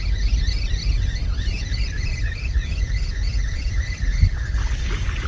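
Outdoor ambience: a steady low rumble with rapid high chirping over it, and a single thump about four seconds in.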